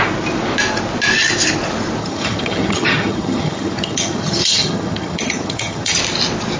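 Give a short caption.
Carbon-fibre drone frame plates and arms clicking and clattering together as they are handled and fitted with standoffs by hand: scattered light knocks.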